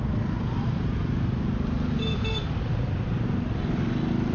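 Street traffic of motorbikes and cars running steadily, with one short vehicle-horn toot about two seconds in.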